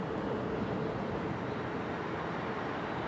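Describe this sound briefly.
A riverboat's engine running steadily with a low hum, mixed with wind noise on the open deck; indistinct voices come and go in the background.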